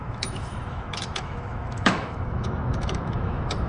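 Metal clicks and knocks of a wrench working a car battery terminal bolt, with one loud ringing clank about two seconds in, over a steady low rumble.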